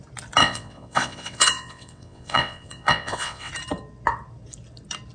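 Wooden spatula and frying pan knocking against a glass bowl while stir-fried lobster and vegetables are scraped out of the pan: a string of sharp clinks, about eight in the first four and a half seconds, several followed by a brief ring of the glass, then a few faint taps.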